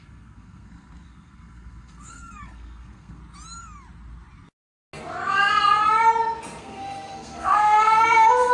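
A house cat meowing loudly: two long, drawn-out meows about a second each in the second half. Before them come a few faint, short, high mews from a kitten.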